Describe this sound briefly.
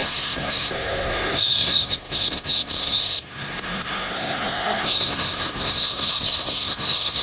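Wood lathe spinning a wooden handle blank while a hand-held turning chisel cuts into the wood: a steady high whine over rough scraping.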